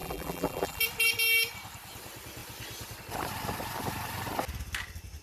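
Motorcycle riding along, engine and wind rumbling on the microphone; about a second in, a horn honks in a few short blasts in quick succession.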